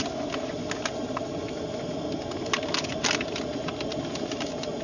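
Coleman propane camp-stove burners hissing steadily, with a few short rustles and taps as instant potato flakes are poured from a packet into a saucepan.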